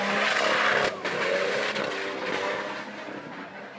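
Off-road Jeep's engine revving hard as it pushes through a mud pit, loudest in the first second, then dropping in pitch and fading as it pulls away.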